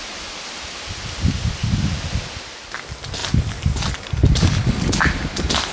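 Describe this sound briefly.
Footsteps of someone walking on a paved street, irregular steps with low thuds and rumble at times.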